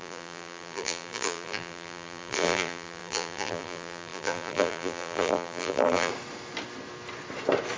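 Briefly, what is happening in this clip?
Scattered small clicks and taps of pliers on metal and plastic parts as the fuel line is worked off a lawn mower carburetor.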